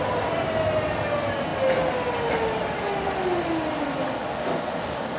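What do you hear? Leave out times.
Hankyu electric train braking into a station, heard from inside the front car.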